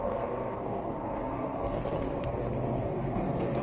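Steady road and engine noise of a car driving at speed on a highway, as a dashcam inside the cabin picks it up.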